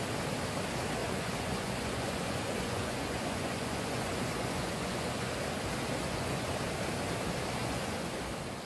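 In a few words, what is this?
stream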